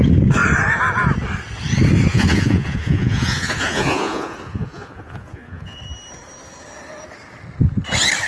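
Electric RC truggy with a Castle 5800kV brushless motor on a 3S LiPo, driven in repeated throttle bursts: the motor's high whine rises and falls in pitch with each punch of throttle, along with tyre and drivetrain noise.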